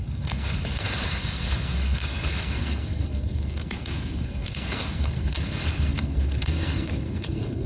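Gloved hands digging and rummaging through loose potting soil and dry sweet potato vines in a large plastic pot, with scattered sharp clicks and crackles.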